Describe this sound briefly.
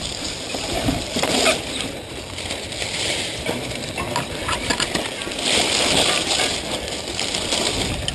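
Mountain bikes pushed on foot along an overgrown trail: leaves and stems brushing past, footsteps on dirt, and scattered clicks and rattles from the bikes.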